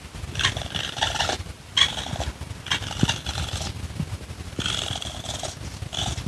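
Baby raccoon making several short, quiet, high calls in a row.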